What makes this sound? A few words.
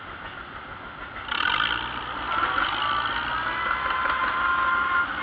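tractor engine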